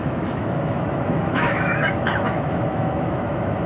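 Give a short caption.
Steady running noise of a commuter train on the Mitre line's Tigre branch, heard from inside a moving carriage.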